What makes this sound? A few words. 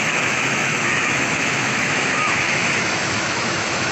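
waterfall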